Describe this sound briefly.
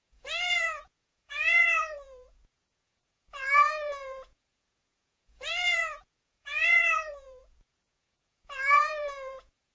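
Mother domestic cat meowing repeatedly, calling for her kittens.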